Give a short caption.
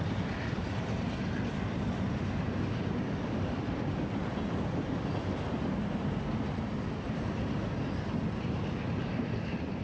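Freight train cars rolling steadily past, steel wheels clattering over the rail joints, with a faint high wheel squeal at times.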